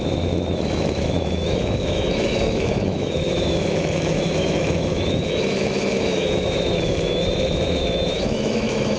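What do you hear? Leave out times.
DJI F550 hexacopter's six motors and propellers whining, the pitch wavering up and down, over heavy rumbling wind noise on the onboard microphone in high wind.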